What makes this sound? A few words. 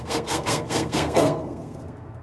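cordless drill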